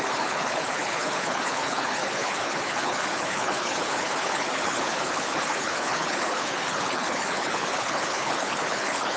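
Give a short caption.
Small rocky stream flowing over stones, a steady, even rush of running water.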